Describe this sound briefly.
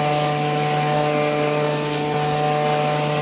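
Leaf blower running steadily with a strong fan whine.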